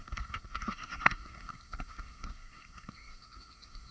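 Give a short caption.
Scattered irregular knocks and clicks.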